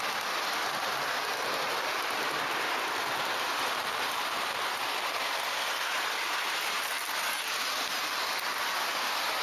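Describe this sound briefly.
O-gauge model diesel train (a Williams Jersey Central FM Trainmaster pulling hopper cars) running on the layout track, a steady rolling rumble and hiss of wheels and motor.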